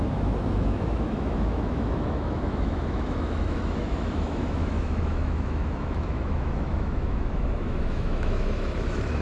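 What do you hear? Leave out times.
Road traffic on a busy city road.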